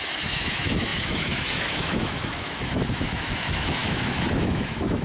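Wind buffeting the microphone, starting about half a second in, over a steady hiss of car traffic on a rain-soaked road.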